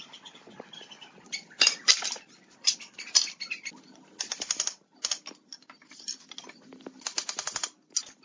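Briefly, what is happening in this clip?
Rapid bursts of sharp tapping, like a typewriter, from a hammer knocking pine ladder rungs and rails together.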